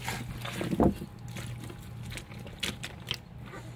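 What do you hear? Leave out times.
Bare feet treading whole grapes in a plastic tub: irregular wet squishing with many small sharp pops as the berries burst underfoot.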